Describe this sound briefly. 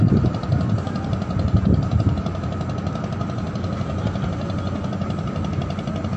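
A ship's engine running steadily with a fast, even knocking beat and a steady whine over it.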